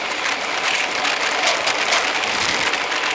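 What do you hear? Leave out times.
Road bicycles riding in a tight pack.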